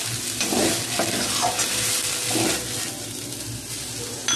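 Dry-shrimp and onion mixture sizzling in oil in a metal kadai while a steel spatula scrapes and knocks against the pan several times. The sizzle fades in the second half as the pan comes off the heat, and a sharp knock comes near the end.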